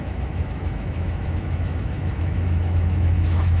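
A low, steady hum that grows slightly louder toward the end.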